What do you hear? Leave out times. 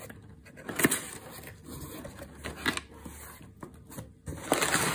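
Newspaper wrapping crinkling and rustling as it is handled and unwrapped inside a cardboard box, in irregular crackles with a few louder scrunches.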